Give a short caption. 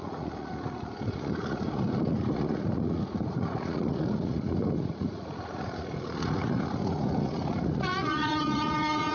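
Wind buffeting the microphone.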